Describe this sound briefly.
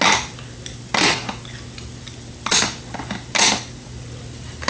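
Colored pencils clicking and knocking as they are handled.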